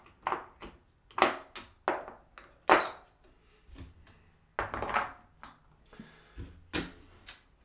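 Casino chips clacking in a dozen or so sharp, irregular clicks as they are picked up, stacked and set into a chip rack.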